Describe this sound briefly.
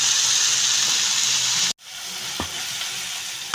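Mixed vegetables (broccoli, cauliflower, peas and carrots) sizzling as they stir-fry in a frying pan.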